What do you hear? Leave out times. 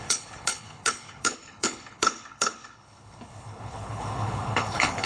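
Hammer driving a long nail into a pressure-treated 6x6 timber joint.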